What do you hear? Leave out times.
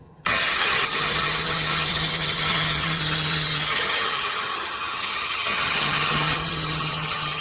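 Angle grinder fitted with a flap disc grinding down the metal automatic brake pedal, rounding its edges.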